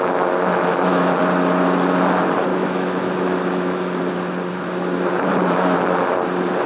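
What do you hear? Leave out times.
Airflow rushing past a radio-controlled ASW 28 model glider.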